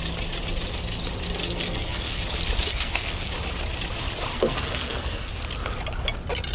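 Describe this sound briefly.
Baitcasting reel being cranked as a hooked largemouth bass is reeled in.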